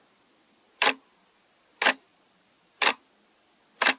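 A clock ticking steadily, one short sharp tick each second.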